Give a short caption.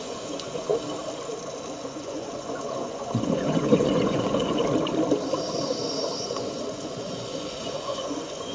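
Scuba diver breathing through a regulator underwater.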